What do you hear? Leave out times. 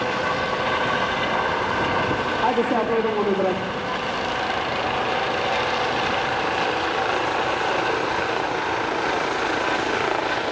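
Airbus H135 twin-turbine helicopter hovering close by while its rescue hoist is in use: steady rotor and turbine noise with several constant whining tones.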